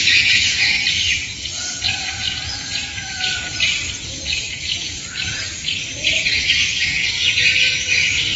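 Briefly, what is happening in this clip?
Many birds chirping and twittering in quick overlapping notes, with a few lower whistled calls now and then, over a steady high insect drone.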